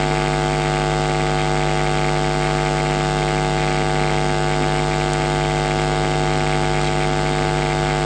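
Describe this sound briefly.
Steady electrical mains hum, a buzz with a stack of evenly spaced overtones that holds unchanged throughout.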